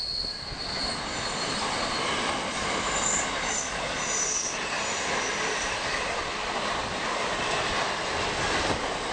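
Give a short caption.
Container freight train's wagons rolling past close by: a continuous loud rumble and clatter of steel wheels on rail.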